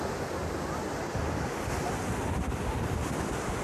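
Ocean surf washing against rocks, with wind buffeting the microphone.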